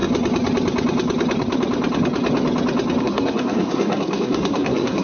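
Fishing boat's engine running steadily at constant speed, an even, fast-pulsing hum.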